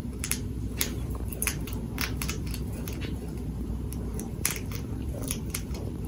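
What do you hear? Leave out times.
Hedgehog chewing and crunching food.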